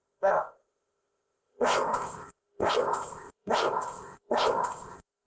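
A cocker spaniel gives two short barks at the start. About one and a half seconds in, a Belgian Malinois begins barking, five loud barks about a second apart, each trailing off.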